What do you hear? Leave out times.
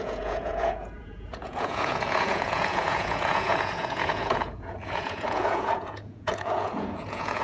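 Plastic toy police car pushed back and forth along a table by hand, its wheels and gears whirring and rattling.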